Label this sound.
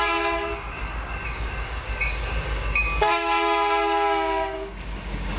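freight train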